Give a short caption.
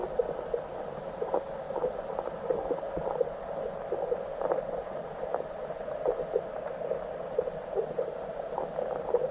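Muffled underwater lake ambience: a steady low hum with many small irregular clicks and ticks throughout.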